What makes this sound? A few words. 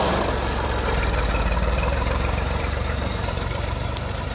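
tractor engine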